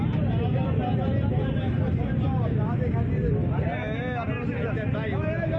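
People's voices talking over the steady low drone of a river launch's engine.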